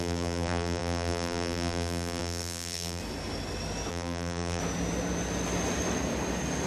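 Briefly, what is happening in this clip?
Intermodal freight train rolling past close by, wheels rumbling and clicking over the rails.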